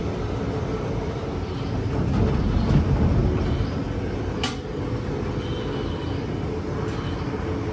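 A wheeled steel cage cart loaded with brake shoes being pushed across a concrete floor, its wheels rumbling loudest near the middle, over a steady hum of factory machinery. A single sharp clank comes about four and a half seconds in.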